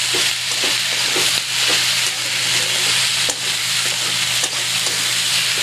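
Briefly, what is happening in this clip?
Chopped okra and onion frying in oil, sizzling steadily.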